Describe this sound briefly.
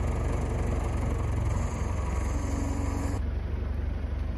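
Massey Ferguson MF 30/MF 34 tractor engine running steadily while its front loader forks lift and carry logs.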